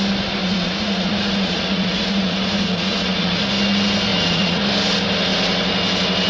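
Project 205 missile boat's engines running underway: a steady mechanical drone with a constant low hum and a faint high whine.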